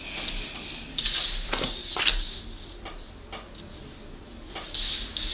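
Tarot cards being handled on a tabletop: short papery swishes of cards sliding against each other and across the table, a longer one about a second in and another near the end, with light taps between.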